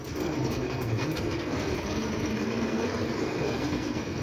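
Ghost train ride car running along its track, a steady loud noise.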